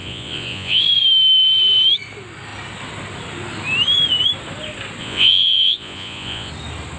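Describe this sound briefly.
An Indian ringneck parakeet whistling.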